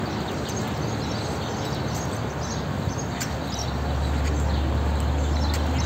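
Steady outdoor background noise with faint, scattered short high chirps. A low rumble comes in about four seconds in and stays.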